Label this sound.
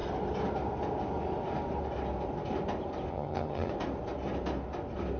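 combine engine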